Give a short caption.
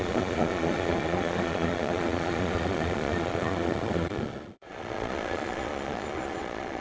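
Two coupled Class 66 diesel-electric locomotives running past as light engines, their two-stroke V12 diesel engines growing louder to a peak as they pass.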